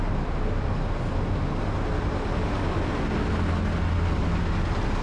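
Mitsubishi Fuso Fighter's 6M60 inline-six turbo diesel idling steadily, a constant low hum.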